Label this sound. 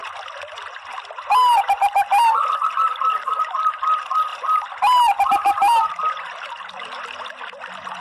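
zebra dove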